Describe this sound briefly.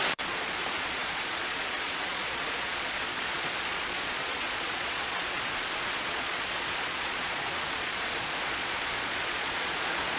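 Heavy rain falling steadily on leaves and a metal-clad box, an even hiss of rain.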